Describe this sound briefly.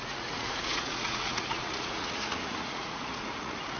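Jet airliner engine noise heard from a distance.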